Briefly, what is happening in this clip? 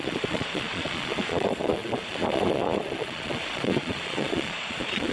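Wind blowing over the microphone.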